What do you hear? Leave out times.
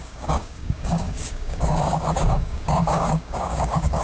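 Pencil scratching on paper in quick, irregular back-and-forth strokes as it colours in, with a few brief pauses.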